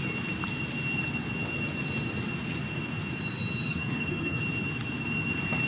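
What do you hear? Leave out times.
Steady outdoor background noise: an even low rumble with a constant high-pitched whine over it and a few faint chirps.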